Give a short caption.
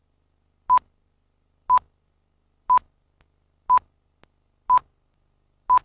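Countdown leader beep tone.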